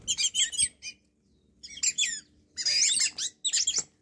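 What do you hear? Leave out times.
A flock of wattled starlings calling.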